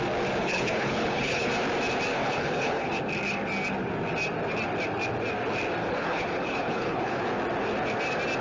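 Several dirt-track stock cars racing around the oval, their engines running at speed in a loud, steady, overlapping drone.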